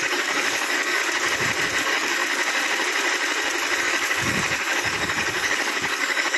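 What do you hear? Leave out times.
Singer Simple domestic sewing machine running at speed, stitching free-motion embroidery through cloth held in a hoop.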